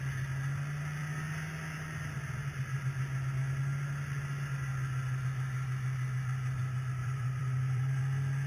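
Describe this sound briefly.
Polaris two-stroke snowmobile engine running at a steady trail speed, a constant low drone under a steady hiss.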